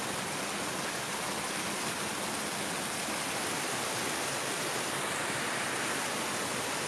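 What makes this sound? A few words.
waterfall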